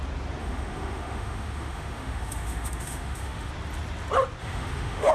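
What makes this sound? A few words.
dog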